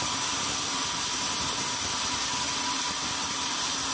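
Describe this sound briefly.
Band sawmill running, its blade cutting lengthwise through a large log with a steady whining machine noise.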